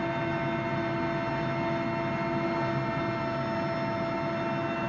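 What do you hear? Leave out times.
Helicopter turbine engines and main rotor running on the ground, heard from inside the cabin.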